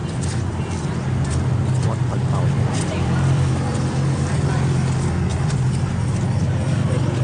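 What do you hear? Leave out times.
Street traffic with a steady low engine hum close by, mixed with people's voices and scattered clicks.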